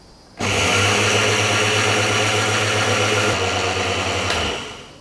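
Small electric grinder running, grinding granulated sugar into powdered sugar. It starts suddenly about half a second in, runs steadily with a low motor hum for about four seconds, then a click and it winds down.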